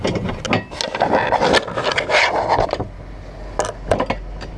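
Small clicks, taps and rubbing as 8-32 acorn nuts are run up by hand onto the studs of a console safe's bracket, busy for the first three seconds, then two sharp clicks near the end.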